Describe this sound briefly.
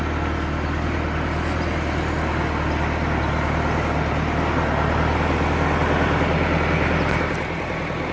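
A farm tractor's diesel engine running steadily, growing gradually louder.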